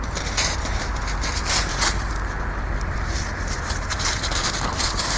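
Laekenois puppy rooting in snow with its nose and paws: a string of short, irregular scuffs and snuffles, a few louder ones about a half and one and a half seconds in and a busier run near the end.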